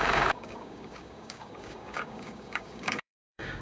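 Yanmar 4LH four-cylinder marine diesel running steadily for about half a second, then cutting off abruptly. After that there is only faint low background noise with a few light clicks, and a short moment of total silence near the end.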